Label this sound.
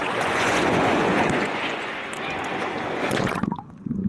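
water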